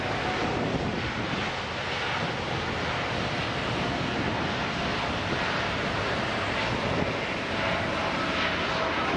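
Boeing 787-9's two GEnx-1B turbofans at takeoff thrust through the takeoff roll and lift-off: a loud, steady jet rush with a faint whine held through it.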